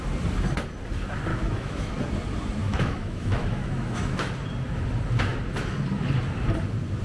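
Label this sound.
ride car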